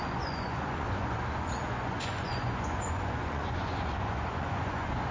Gravias, Ag. Paraskevi, Greece - facing Ymittos mountain from ACG Deree
recorded with zoom h4n
Περιφέρεια Αττικής, Αποκεντρωμένη Διοίκηση Αττικής, Ελλάς